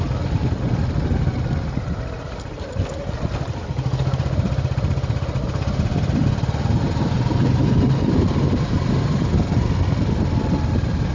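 Small motorcycle engine running while the bike rides along a dirt path; the engine note eases off about two and a half seconds in and then picks back up.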